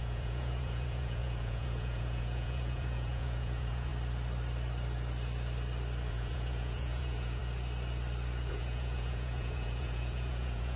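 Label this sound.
aquarium air pump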